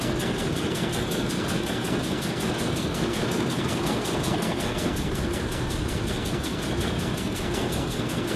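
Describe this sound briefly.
Two ALCO diesel switcher locomotives, an S4 and an S7, idling together, their turbocharged six-cylinder 539 diesel engines running steadily.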